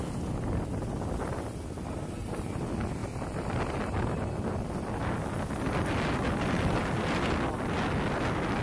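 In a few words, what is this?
wind noise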